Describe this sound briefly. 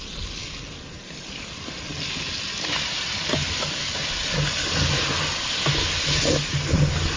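Food sizzling in a pot over a fire while it is stirred with a wooden cooking stick: a steady sizzle with scattered scraping knocks against the pot.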